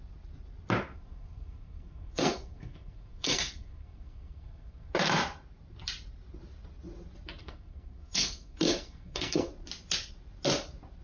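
Mahjong tiles clacking: about a dozen sharp clicks as tiles are set down on the table and knocked against each other, spaced out at first, then a quick run of clacks near the end as tiles in a row are pushed and arranged.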